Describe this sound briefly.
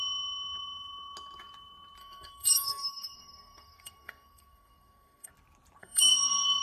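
Chrome service bells tapped by cats' paws.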